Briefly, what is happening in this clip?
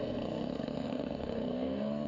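Yamaha YZ125 two-stroke single-cylinder engine heard from on the bike, revving and running through the gears on the road.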